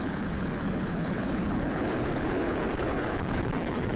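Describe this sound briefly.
Steady rushing noise of a model aircraft in flight, wind and motor noise picked up on board.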